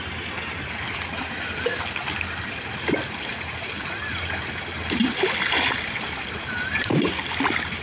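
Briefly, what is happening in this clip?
Splashes in a canal's still water as things are thrown in.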